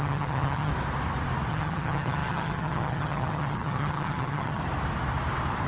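A vehicle engine running steadily, a constant low hum, over outdoor background noise.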